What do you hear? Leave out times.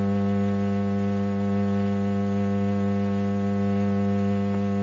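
Loud, steady electrical hum with a buzzy series of overtones, unchanging in pitch.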